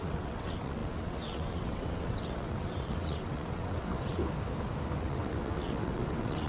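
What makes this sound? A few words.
bird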